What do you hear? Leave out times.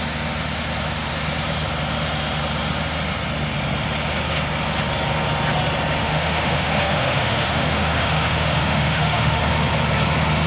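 Fendt 930 tractor's diesel engine running steadily as it pulls a Kverneland u-drill 6000 seed drill through tilled soil, with the drill working the ground.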